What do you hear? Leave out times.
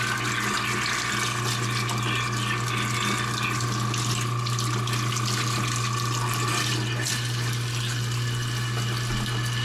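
Kitchen faucet running a steady stream into a stainless steel sink while hands are rinsed under it, with a steady low hum underneath.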